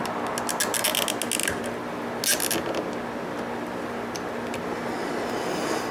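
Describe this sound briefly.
Small nylon cable tie being pulled tight through its head.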